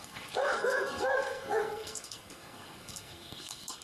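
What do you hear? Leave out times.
Dog barking in short calls.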